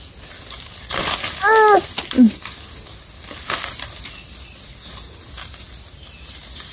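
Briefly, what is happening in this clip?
Hand-picking small oranges from a citrus tree: leaves rustling, stems snapping and fruit dropping into a woven basket, heard as scattered short clicks and crackles.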